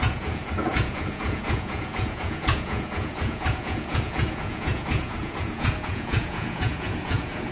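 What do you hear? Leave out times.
Sawmill bandsaw machinery running steadily with a rapid, even chugging and scattered sharp clicks.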